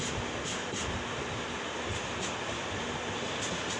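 Passenger train running along the track, heard from inside a coach: a steady rumble of the wheels, with clicks in quick pairs as the wheel sets pass over rail joints, four pairs at uneven gaps of about a second.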